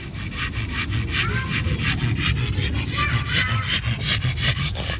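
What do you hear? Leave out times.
Pug panting: quick, even, rasping breaths.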